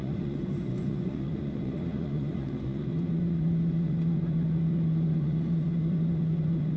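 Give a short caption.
Jet airliner's engines heard from inside the cabin while taxiing.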